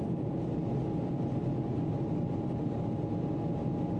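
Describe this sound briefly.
Cabin noise inside a Boeing 777-300ER in the climb after takeoff: the steady roar of its GE90 engines and the airflow, with one steady high engine tone over it.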